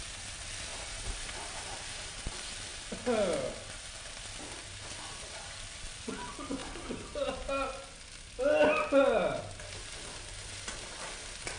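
Onion, dried red chilli paste and ginger-garlic paste sizzling in hot oil in a steel kadai, the masala base being briefly fried, while a metal ladle stirs it. A few louder scrapes of the ladle against the pan come about three, seven and nine seconds in.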